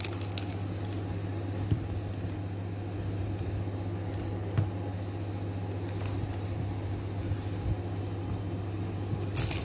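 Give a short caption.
Rustling and crinkling noises with scattered clicks, over a steady low hum.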